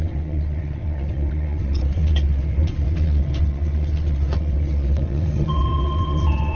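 Steady rumble of a moving CrossCountry passenger train heard from inside the carriage, with a few sharp clicks in the middle. Near the end a two-note chime sounds, the second note lower: the onboard signal ahead of a passenger announcement.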